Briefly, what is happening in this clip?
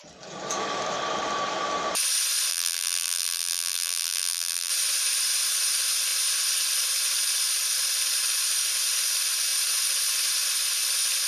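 Electric wood lathe running at a steady speed, a constant motor hum and whine with a few held tones.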